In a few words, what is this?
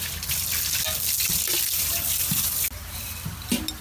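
sizzle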